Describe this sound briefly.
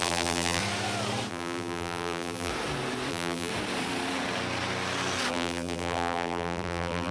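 Big diesel work trucks drag racing.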